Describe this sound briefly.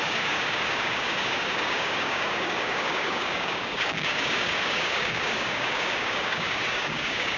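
Shipboard anti-aircraft guns firing without pause, the shots merging into one loud, steady din with no separate reports standing out.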